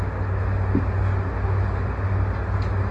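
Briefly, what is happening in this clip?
E235-1000 series electric train running, heard from inside the leading car: a steady low hum of running noise with a few sharp clicks from the track.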